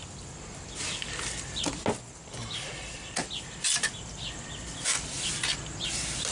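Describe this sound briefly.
A mason's trowel working stiff cement plaster onto an old block foundation: scattered sharp clinks and taps of the blade, with longer scrapes as plaster is spread across the wall.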